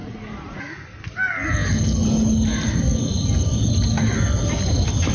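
Bajaj Sunny's small two-stroke engine catching on a kick-start about a second in, then running steadily, its first start after carburettor cleaning. A crow caws just before the engine catches.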